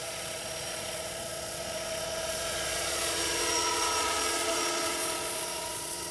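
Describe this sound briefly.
Scale radio-controlled AS350 model helicopter in flight: a steady high whine over several steady tones.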